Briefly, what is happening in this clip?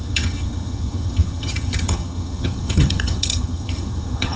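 Diamond painting drill pen picking up drills from a plastic tray and pressing them onto the canvas: scattered small clicks and taps at an uneven pace, over a steady low hum.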